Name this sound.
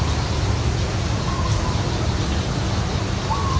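bird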